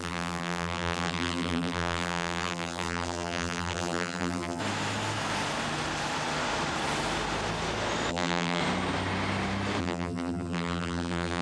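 Busy road traffic: cars and semi-trailer trucks driving past, a steady mix of engine and tyre noise with heavier engine drones swelling and fading as vehicles pass.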